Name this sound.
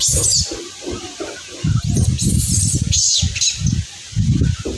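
bird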